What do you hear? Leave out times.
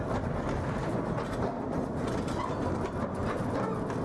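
Cedar Point & Lake Erie Railroad steam train running along the track: a steady rumble with light clicking.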